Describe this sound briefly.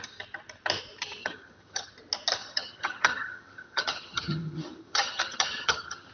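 Steel parts of a Type 56 Kalashnikov rifle clicking, scraping and rattling as it is field-stripped by hand, its top cover and recoil spring assembly taken off the receiver.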